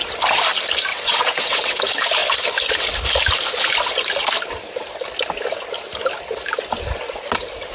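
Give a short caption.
Water sloshing and trickling as a plastic gold pan is swirled and tipped in a tub of water, washing sand and gravel off the pan. It goes in spells with brief lulls between them.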